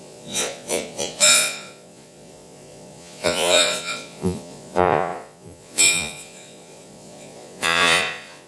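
Metal spoon scraping and clinking against a glass mixing bowl as stiff dumpling dough is scraped out, in a string of short, sudden scrapes and knocks.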